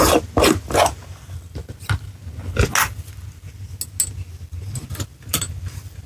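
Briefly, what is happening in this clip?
Metal screw lid grinding as it is twisted off a small glass jar.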